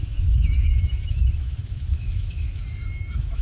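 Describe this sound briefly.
Wild birds calling across open lakeshore: many short high chirps, trills and whistles scattered throughout.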